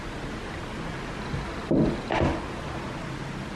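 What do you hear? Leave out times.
Weighted plastic chess pieces set down hard on a roll-up board over a wooden table, and the chess clock's button slapped after each move, in quick bullet-chess play.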